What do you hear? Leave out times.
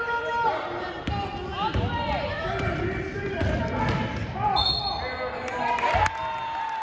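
Basketball game on a hardwood gym floor: the ball bouncing and players' feet hitting the court, with voices calling out across the echoing gym.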